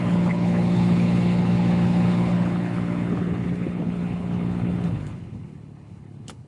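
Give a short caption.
Maruti Suzuki Alto's cabin blower fan running at its top speed setting with a loud, steady hum and vibration through the dashboard. This is the sign of a blower fault that also leaves the airflow weak.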